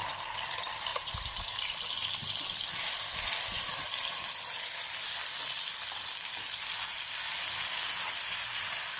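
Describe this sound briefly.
Wet ground masala paste hitting hot oil in a kadhai and sizzling steadily.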